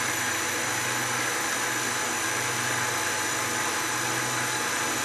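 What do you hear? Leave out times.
Vertical milling machine running, its spindle boring out a throat of a Porsche 911 mechanical fuel injection manifold.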